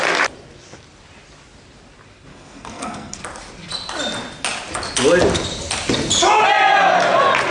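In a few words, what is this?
table tennis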